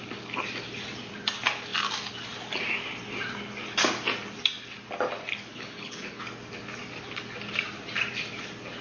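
Aquarium filter running, a steady trickle of water with a low hum, under close-miked eating sounds: bites and chewing of fried shrimp, with sharp clicks, the loudest about four seconds in. A sip from a glass near the end.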